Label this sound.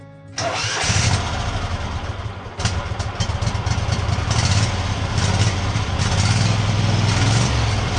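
lawn tractor engine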